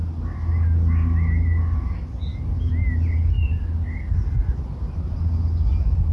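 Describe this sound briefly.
Birds calling in scattered bursts of short calls, over a steady low hum.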